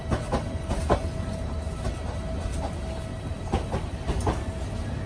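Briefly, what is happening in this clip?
Passenger train running over rough track, heard from inside the carriage by an open window: a steady low rumble with irregular clicks and knocks from the wheels over the rail joints, and a faint steady whine.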